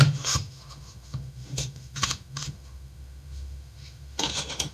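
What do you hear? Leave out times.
Sheet-metal brackets being handled and set down on a wooden workbench.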